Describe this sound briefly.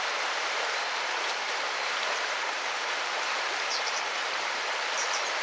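Steady rush of flowing river water.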